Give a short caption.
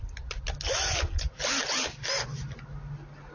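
Cordless drill boring through a thin metal bracket.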